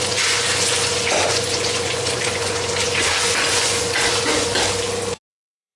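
Rice and whole spices sizzling in hot ghee in a steel pan, stirred with a metal spoon that clinks and scrapes against the pan a few times. The sound cuts off suddenly near the end.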